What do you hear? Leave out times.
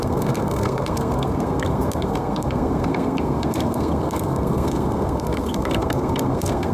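Birds pecking: many irregular, sharp little clicks and cracks, scattered unevenly, over steady low background noise.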